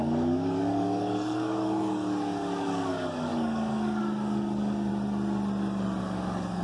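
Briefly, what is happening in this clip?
Small truck's engine revving up and easing off again and again.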